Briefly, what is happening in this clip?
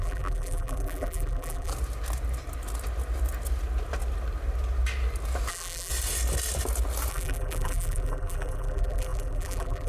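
Tabby mother cat purring in a low, steady rumble while nursing newborn kittens, with small clicks and rustling from the kittens suckling and shifting against her fur.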